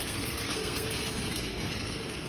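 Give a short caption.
Wire braiding machines running with a steady, dense mechanical clatter of circling bobbin carriers and gears.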